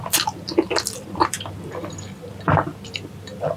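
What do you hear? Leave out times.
Close-miked eating sounds: a person chewing and biting chicken in coconut-milk sauce with rice, with many irregular mouth clicks.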